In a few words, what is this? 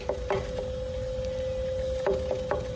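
potter's wheel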